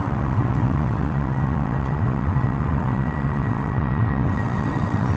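Steady rumble of motorway traffic.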